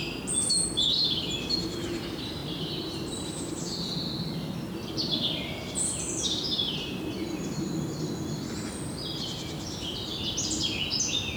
keyembempt secret spot - finally peace
weekend van da corona